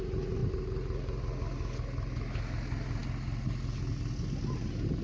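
Subaru WRX STI's turbocharged 2.5-litre flat-four engine idling steadily through its quad-tip exhaust.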